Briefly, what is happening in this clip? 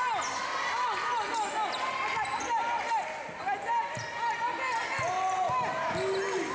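Basketball game on an indoor hardwood court: the ball bouncing and many short, quick sneaker squeaks, with a steady background of spectators' voices.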